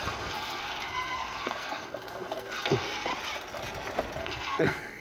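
Child's small electric toy motorbike running across paving stones: a steady whir of motor and tyres. A sharp knock comes near the end.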